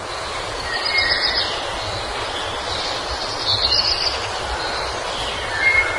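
Countryside ambience: a steady hiss with a few short bird chirps, about a half, three and a half and five and a half seconds in.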